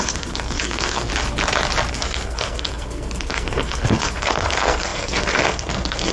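Cellophane wrappers of Mosaic football card cello packs crinkling and ripping as several packs are torn open by hand at once: a run of irregular crackles and tears that thins out near the end.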